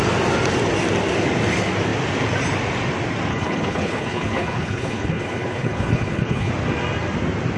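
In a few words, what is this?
traffic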